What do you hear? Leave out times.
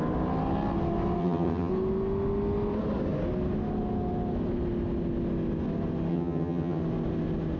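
A road vehicle's engine running loud under way. It holds steady revs.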